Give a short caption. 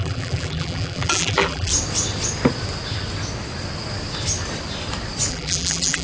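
Steady high-pitched insect trill, with scattered sharp clicks and rustles from banana leaves being folded and pinned.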